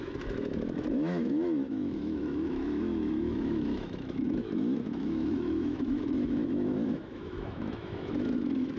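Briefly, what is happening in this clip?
Off-road enduro dirt bike engine revving up and down over and over as the throttle is opened and closed, with scattered knocks and clatter.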